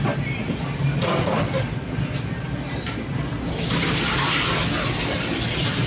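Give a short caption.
Cloth rustling as a patient's gown is folded back off the abdomen.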